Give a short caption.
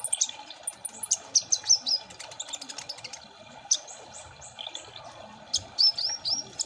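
Kolibri ninja (Van Hasselt's sunbirds) chirping and trilling in a busy chorus of rapid, high-pitched notes.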